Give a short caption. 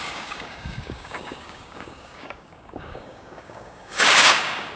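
A small sky rocket's fuse hissing after it is lit.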